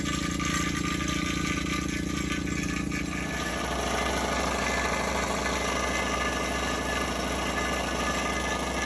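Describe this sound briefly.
A construction machine's engine running steadily at a constant speed.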